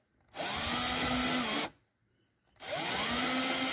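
Cordless drill driving a hole saw through the bumper from the back side, finishing a reversing-sensor hole. It runs in two short bursts of a little over a second each, rising in pitch as it spins up, with brief pauses between.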